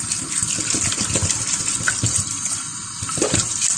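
Water poured from a plastic bottle into a stainless-steel pot full of fir buds, splashing and trickling steadily.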